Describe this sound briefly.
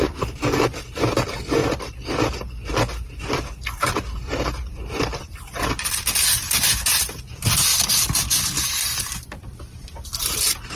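Close crunching of nugget ("Sonic") ice being chewed, many quick crackly bites in a row, with the spoon scraping in the plastic ice bag and the bag crinkling, louder and hissier in a couple of stretches.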